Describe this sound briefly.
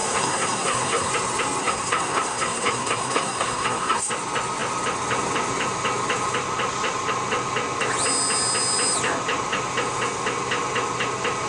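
Circular-knife roll slitting machine running with a steady mechanical hiss and hum and a rapid, even ticking.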